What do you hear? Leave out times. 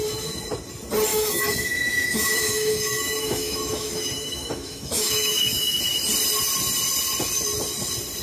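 A JR 185 series electric train passing close on a curve.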